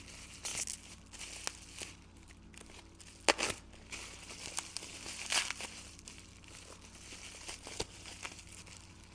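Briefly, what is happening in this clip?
Plastic packaging crinkling and tearing as it is cut and pulled off a small wheel part.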